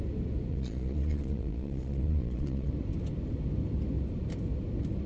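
Airliner cabin noise in flight: a steady low rumble of the jet engines and rushing air, heard inside the cabin from a window seat over the wing.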